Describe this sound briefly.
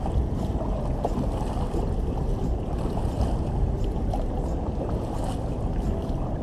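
Jet boat running on the water: a steady engine and water rush at constant loudness.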